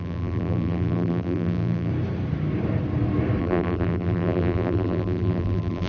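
Airbus A320neo's CFM LEAP-1A turbofans heard in a flyover: a steady deep rumble with a thin whine that slides slowly down in pitch as the jet passes.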